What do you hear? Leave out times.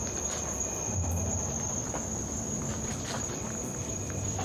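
Crickets chirring in one steady, unbroken high-pitched trill, with occasional faint clicks and knocks beneath it.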